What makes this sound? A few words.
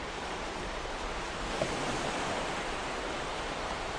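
noise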